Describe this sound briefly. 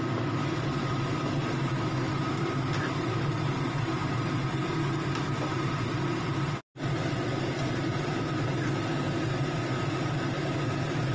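Tomato sambal sizzling and bubbling in a frying pan as it is stir-fried, over a steady low hum.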